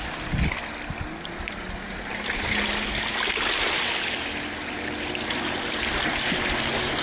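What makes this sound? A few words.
speedboat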